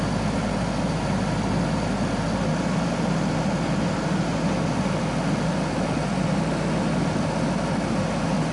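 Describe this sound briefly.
JCB backhoe loader's diesel engine running steadily at low revs.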